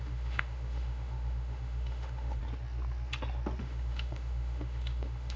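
People chewing crispy chicharon (fried pork rinds), with scattered short crunching clicks, over a steady low hum.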